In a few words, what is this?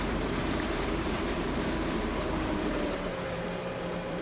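boat engine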